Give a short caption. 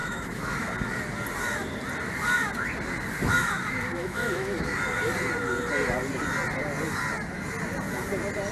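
Crows cawing repeatedly over a background of people talking.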